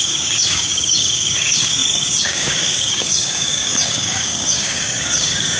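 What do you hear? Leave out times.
Insects trilling and humming steadily.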